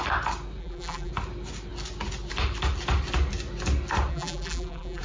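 Small silicone spatula scraping and tapping inside a blender jar, pushing chopped parsley back down toward the blades while the blender is stopped. Faint, irregular short scrapes and clicks.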